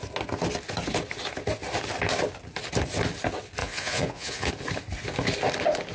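Plastic bags and a cardboard box being handled and packed, rustling and crinkling with scattered small taps and knocks.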